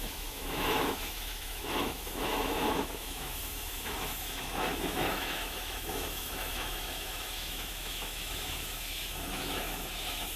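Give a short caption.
Gas torch burning with a steady hissing roar over a low hum, the heat source for a new starter ring gear.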